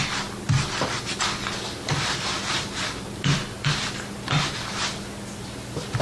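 Wooden rolling pin rolling over sugar-coated puff pastry on a wooden cutting board: gritty rubbing of sugar crystals, broken by about ten light, irregular knocks as the pin goes back and forth.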